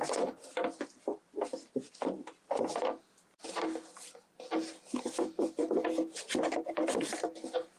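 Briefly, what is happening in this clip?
Long thin wooden rolling pin rolled back and forth over a thin sheet of dough on a wooden board: repeated wooden rolling and rubbing strokes.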